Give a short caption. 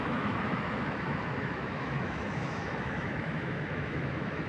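Steady outdoor roar of a city railway station.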